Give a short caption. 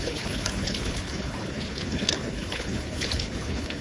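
Steady low rumble of running ditch water, with water trickling off a mussel shell and faint scattered small clicks.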